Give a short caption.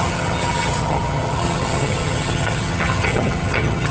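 Hydraulic excavator's diesel engine running steadily, heard from the cab.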